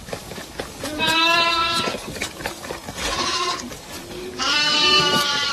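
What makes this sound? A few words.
lamb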